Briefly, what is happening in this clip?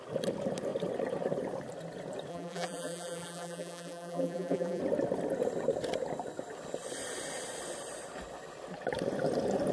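A scuba diver breathing through a regulator, heard underwater.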